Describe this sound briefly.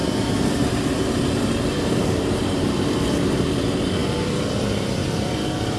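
Steady outdoor background noise with a hum like road traffic, even throughout.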